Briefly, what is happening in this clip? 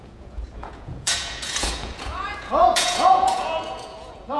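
Steel training longswords clashing.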